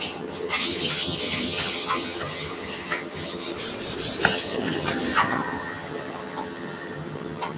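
Blackboard duster wiping chalk off a blackboard in quick back-and-forth strokes, about five a second, in two bursts with a short pause between them.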